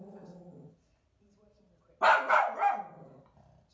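Chihuahua barking: three quick, sharp, loud barks a little past two seconds in. The dog is barking at an inflatable Santa it dislikes.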